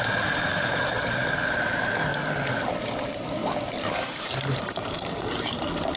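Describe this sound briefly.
Single-serve pod coffee machine brewing: a steady machine whine and hot coffee streaming and splashing into a mug.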